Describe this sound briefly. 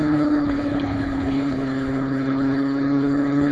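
Motorcycle engine running at a steady cruise, its pitch drifting slowly up and down.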